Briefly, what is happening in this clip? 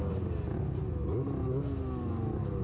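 Several three-wheeler ATV engines idling at the starting gate and being blipped over and over, the rising and falling revs overlapping; the nearest is a Honda ATC250R two-stroke single.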